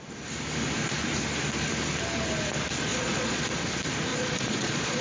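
Wood campfire crackling, a steady hiss with a few sharp pops of burning wood.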